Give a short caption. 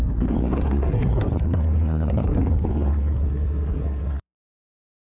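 Loud, steady low rumble of a car on the move, heard from inside the cabin, with scattered knocks.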